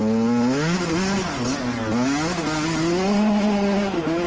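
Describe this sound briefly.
Dirt bike engine under way off-road, its revs rising and falling constantly with the throttle.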